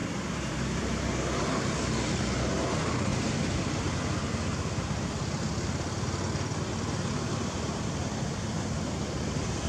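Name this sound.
ambient noise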